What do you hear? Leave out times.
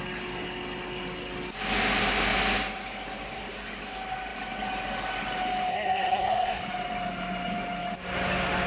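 Fire engine running steadily at a fire scene, its engine and pump giving a drone of several steady tones.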